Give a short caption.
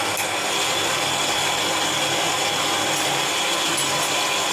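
Electric stand mixer switched on with a click.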